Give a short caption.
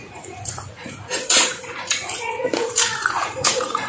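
A person chewing and eating by hand, with faint scattered mouth clicks and smacks.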